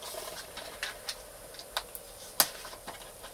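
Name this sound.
package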